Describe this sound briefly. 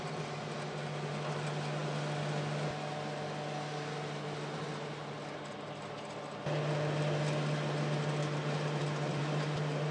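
Small electric flat-die wood pellet mill running under load, its motor and rollers pressing sawdust through the die to make pellets: a steady mechanical hum.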